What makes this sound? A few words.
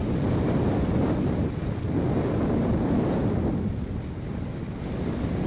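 wind noise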